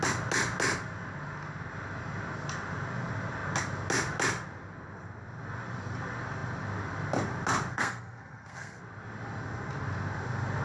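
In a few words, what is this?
hammer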